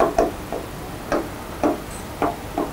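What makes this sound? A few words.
pen writing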